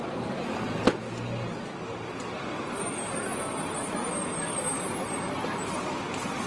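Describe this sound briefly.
Busy street traffic noise, steady throughout.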